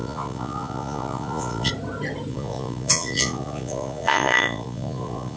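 Metal and glass kitchenware clinking as it is handled: a light clink about three seconds in, then two sharper clinks close together about a second later, over a steady low hum.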